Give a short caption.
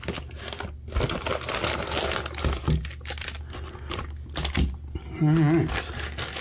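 Plastic poly mailer bag crinkling and rustling as hands dig through it and the packed items inside, with many small crackles.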